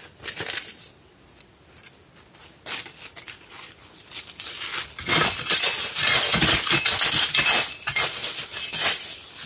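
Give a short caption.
Dry leaf litter and twigs rustling and crackling underfoot and under hand as a person moves through forest undergrowth, in irregular snaps and crunches.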